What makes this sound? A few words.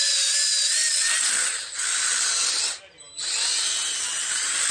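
toy motor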